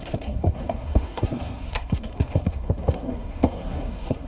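A run of sharp, irregular knocks and clicks, several a second, over a low rumble.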